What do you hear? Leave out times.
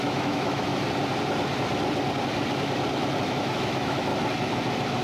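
A race boat's engine running steadily in the pits.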